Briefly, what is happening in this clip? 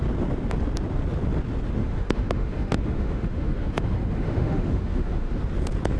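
Heavy wind buffeting the microphone on a moving motorcycle, with engine and road noise beneath it and a few sharp clicks.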